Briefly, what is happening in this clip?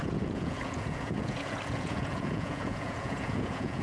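Wind buffeting the microphone as a steady low rumble, with sea water sloshing around the boats.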